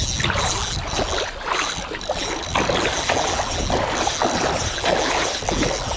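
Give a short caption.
Water sloshing and splashing against the side of a small boat, with a steady low rumble of wind on the microphone.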